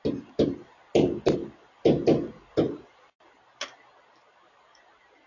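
Pen tapping against a writing board while numbers are written: about eight short, sharp taps in quick, uneven succession, then one more a second later.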